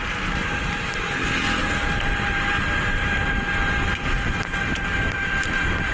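Electric bike on the move: wind rumble on the microphone and road noise, with a steady thin whine and a few light clicks or rattles.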